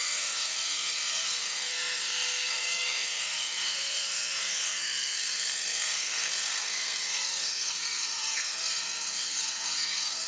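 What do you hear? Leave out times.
Steel sword blade held against an abrasive wheel spun by an electric motor.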